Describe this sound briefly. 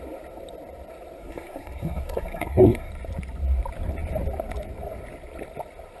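Muffled sloshing and low rumble of water around a camera held underwater while people swim. The sound swells and fades.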